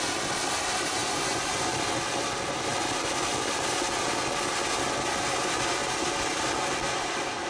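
A Legend's Fireworks flower pot (ground-fountain firework) burning, its spark jet giving a steady loud hiss that starts to die away near the end as the fountain burns out.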